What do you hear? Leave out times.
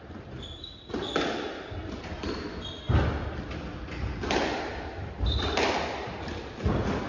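Squash rally.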